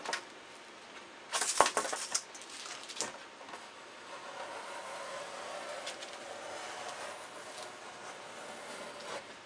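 A tape measure clattering as it retracts, then a utility knife scoring a long straight cut through a Kerdi-Board foam panel, a steady scraping hiss lasting about six seconds.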